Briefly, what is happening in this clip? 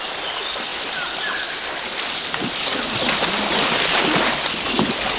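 Water in a shallow stream rushing.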